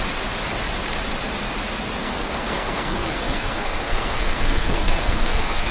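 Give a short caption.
Outdoor ambience.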